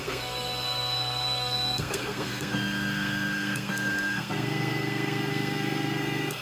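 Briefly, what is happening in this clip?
Creality Ender 3 Pro's stepper motors whining through an auto-home sequence.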